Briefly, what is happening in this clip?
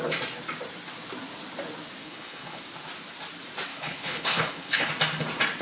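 A cat pawing and scratching at a kitchen drawer front and its handle.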